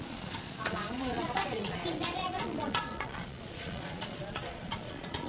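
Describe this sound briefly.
Food sizzling on a teppanyaki griddle, a steady hiss broken by many sharp metallic clicks and scrapes of the chef's spatulas on the steel plate.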